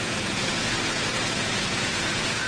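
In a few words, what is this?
handling noise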